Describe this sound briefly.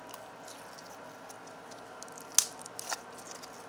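Pink slime squeezed and worked by hand close to the microphone, giving a handful of sharp little pops and squelches spread out over a faint steady background.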